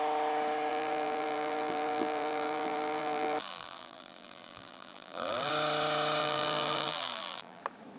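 Hedge trimmer cutting a hedge at full speed, with a steady high motor hum that stops abruptly about three seconds in. It revs up again about a second and a half later, holds steady, then winds down near the end.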